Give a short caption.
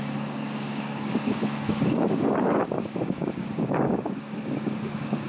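1994 GMC Topkick's 7.0-litre gasoline engine running at a steady speed while it drives the aerial lift boom's hydraulics as the boom is raised and swung.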